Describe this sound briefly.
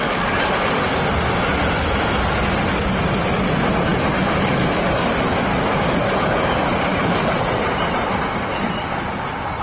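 Freight train of container flat wagons and covered goods wagons rolling through without stopping.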